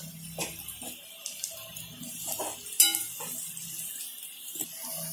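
Steel spoon scraping and clinking against an aluminium kadhai while stirring onions and green chillies sautéing in oil, with a faint sizzle underneath. A few sharp clinks stand out, the loudest about three seconds in and just before the end.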